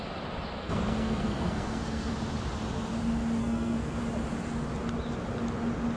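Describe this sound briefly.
Street traffic noise with vehicles running.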